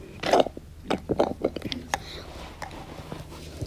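A child drinking milk through a straw and swallowing: a string of short, wet mouth clicks and gulps, the loudest about half a second in, with a cluster of them a second later.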